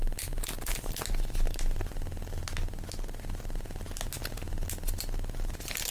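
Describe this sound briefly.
Plastic packaging and paper being handled: irregular crinkling and rustling of an anti-static bag and a paper sheet.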